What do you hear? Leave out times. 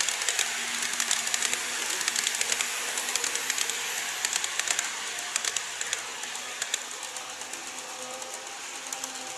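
Model electric train running on viaduct track: a steady rushing hiss with rapid fine clicking from the wheels on the rails.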